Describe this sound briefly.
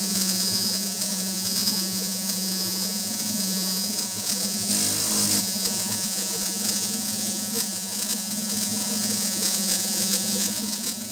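Pedestal bench grinder with a wire wheel running with a steady motor hum, scrubbing small metal camera housing parts held against it, which adds a scratchy high hiss that swells and eases as the parts are pressed in.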